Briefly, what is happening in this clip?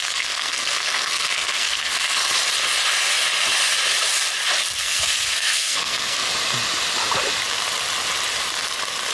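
Stir-frying in a steel wok: garlic, lemongrass and chili sizzle in hot oil with frequent sharp clicks and taps against the pan.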